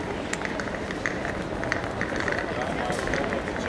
Main Station, Utrecht, Niederlande - steps and cases
recorded on a bench, microphone next to the floor - after the sound next to this one...